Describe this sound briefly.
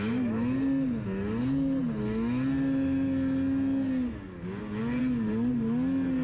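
Snowmobile engine revving up and down in quick throttle blips, with longer stretches held at high revs, as the sled is ridden through deep powder snow.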